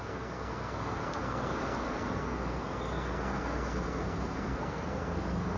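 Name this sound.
traffic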